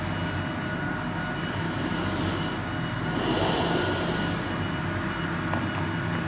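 A steady machine-like drone with a faint hum, swelling briefly with a hiss about three and a half seconds in.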